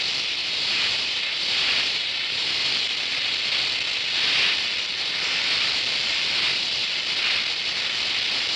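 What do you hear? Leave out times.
Oxy-acetylene welding torch flame hissing steadily, with irregular crackles and brief surges as the flame melts the steel weld puddle and filler rod.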